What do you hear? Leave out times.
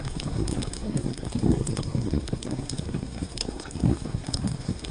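Steady noise of moving water with a low rumble and many irregular small clicks.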